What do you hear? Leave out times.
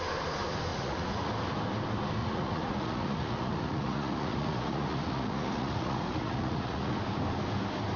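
Moscow metro train running between stations, heard from inside the car.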